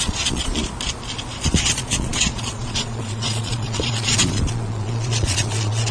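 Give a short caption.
Dry plant stems and leaves scraping and rustling on paving stones as a cat paws and plays with them, in many quick short scratches, over a steady low hum.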